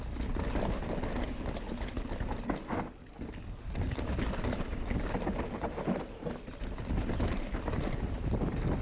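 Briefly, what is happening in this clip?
Mountain bike descending a rough, rooty dirt trail, heard from a rider-worn action camera: steady wind rush on the microphone, the tyres on dirt and roots, and the bike clattering and rattling over the bumps.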